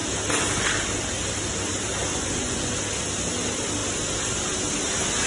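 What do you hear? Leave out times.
Steady factory noise from bearing-handling machinery: vibratory bowl feeders and conveyor lines running with a dense, even rattle of steel ball bearings and a faint low hum.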